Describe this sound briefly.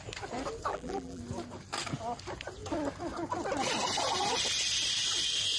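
A flock of desi chickens clucking and chattering as they feed.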